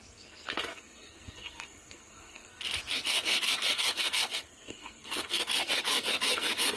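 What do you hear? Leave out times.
Curved hand pruning saw cutting through the green stems and roots of a freshly dug anting putri (Wrightia religiosa) plant. It goes in several bouts of quick back-and-forth strokes, with short pauses between them.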